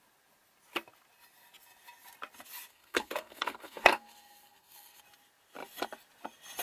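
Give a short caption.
Irregular clicks, knocks and scraping as an opened aluminium 30 W LED floodlight housing, with its finned driver case inside, is handled and shifted on a tabletop.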